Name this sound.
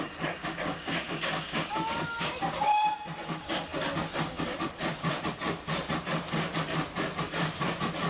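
steam locomotive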